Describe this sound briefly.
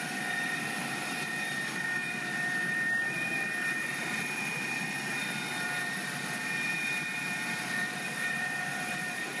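Helicopter in flight heard from inside the cabin: a loud, steady engine and rotor drone with several constant high-pitched whines over it.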